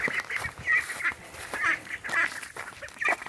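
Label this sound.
duck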